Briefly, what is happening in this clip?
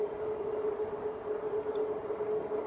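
2018 RadMini fat-tyre electric bike ridden at about 16 to 18 mph: a steady whine over rolling road noise, with a few faint ticks.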